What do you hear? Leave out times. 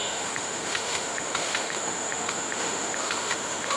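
Forest insect drone: one steady high-pitched tone, with scattered short ticks and clicks.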